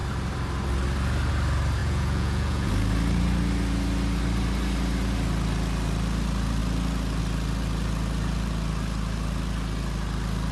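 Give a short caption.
Argo Frontier 600 6x6 amphibious ATV's engine running steadily under load as the machine drives into a pond and swims across, its spinning tires churning the water.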